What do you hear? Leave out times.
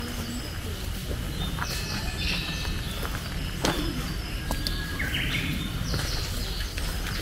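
Footsteps on a stone garden path, with birds calling now and then over a steady low rumble of outdoor background noise.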